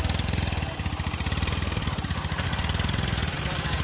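Helicopter-replica car driving slowly away, making a rapid, steady mechanical pulsing like a small engine running.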